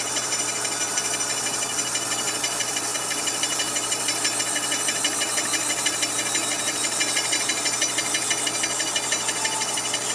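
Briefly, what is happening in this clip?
Kearney & Trecker horizontal milling machine running a slitting saw blade through an aluminum water neck: the steady, continuous noise of the spindle drive and the blade cutting.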